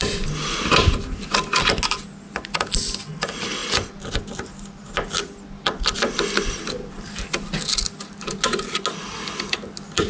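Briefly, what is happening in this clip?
Irregular metallic clicks, knocks and scraping of hand tools and steel parts being handled while a small tractor's gearbox is worked on by hand.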